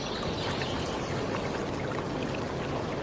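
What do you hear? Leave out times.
Rain falling steadily on grass and leaves: an even, unbroken hiss of water.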